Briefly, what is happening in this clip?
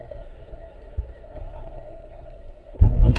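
Underwater sound from a camera on a scuba diver's head.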